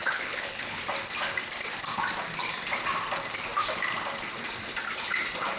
Andenne, Belgique - Underground mine
Short soundscape of an underground mine. Rain into the tunnel and reverb.
Andenne, Belgium, 25 December 2018, 16:00